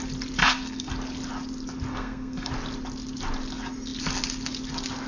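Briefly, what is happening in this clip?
Stovetop cooking: a utensil clicking and scraping against a pan in scattered strokes.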